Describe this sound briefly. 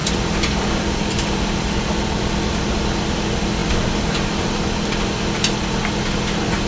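A steady machine hum with a few sharp, light clicks scattered through it.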